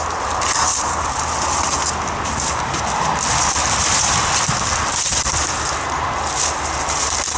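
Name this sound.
plant rustling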